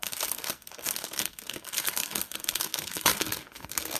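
Clear plastic packaging crinkling and crackling as it is handled: a bag holding small packets of diamond-painting drills is picked up and squeezed, giving dense, irregular crackles.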